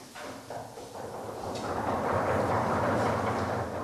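Lecture-hall audience noise: a few scattered knocks, then a wash of sound that swells from about a second in and holds until near the end.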